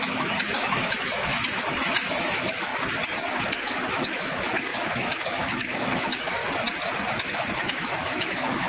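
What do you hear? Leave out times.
Wood wool machine running under load as its knives shave a log into fine strands.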